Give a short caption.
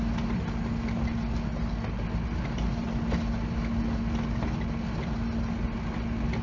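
Inside a moving Scania OmniCity double-deck bus: a steady engine drone and low road rumble, with scattered light clicks and knocks from the cabin as the bus rides over rough road.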